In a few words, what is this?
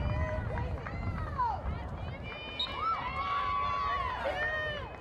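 crowd chatter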